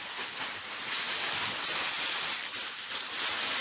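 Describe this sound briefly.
Polyethylene bag liners rustling and crinkling as they are handled and pulled over a wooden frame, rising and falling unevenly throughout.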